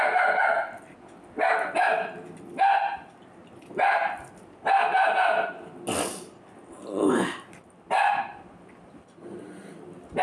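A pet dog barking repeatedly, about ten sharp barks at uneven intervals. The dog is barking in alarm at a bird at the window.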